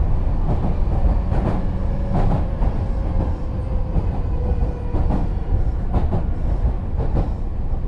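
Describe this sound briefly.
Meitetsu 4000 series electric commuter train running between stations, heard from inside the car.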